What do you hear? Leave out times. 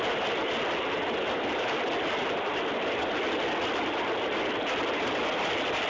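R160 subway train accelerating out of an underground station.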